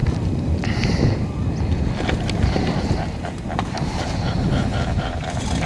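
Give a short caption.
Wind buffeting the microphone on a moving chairlift, over a steady low rumble.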